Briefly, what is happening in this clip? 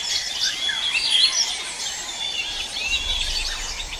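A dense chorus of many forest birds chirping, whistling and calling over one another.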